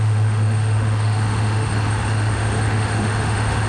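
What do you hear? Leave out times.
Large passenger ferry's engines idling at the dock: a steady low drone with no change in pitch.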